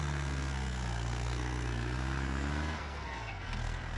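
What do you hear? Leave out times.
Mahindra 575 DI tractor's four-cylinder diesel engine working hard with a loaded soil trailer, its pitch rising slightly.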